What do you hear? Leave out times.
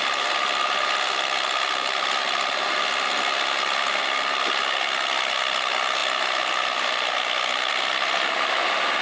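Farmtrac 6055 tractor's diesel engine running steadily under heavy load, with a loud mechanical rattling and clatter.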